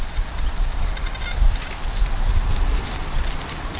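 Outdoor wind rumbling on the microphone, with faint distant bird calls about a second in.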